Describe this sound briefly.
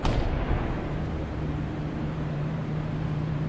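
Steady low mechanical hum throughout.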